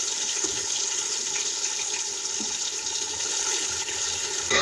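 Garlic and ginger paste sizzling steadily in hot oil in an aluminium pot as ground green chilies are stirred in. Near the end comes one sharp clink with a short ring.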